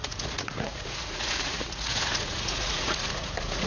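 Tall grass and reed stems rustling and crackling as they brush against a walker pushing through them, with a few sharp clicks and snaps of stems; the rustle swells somewhat in the middle.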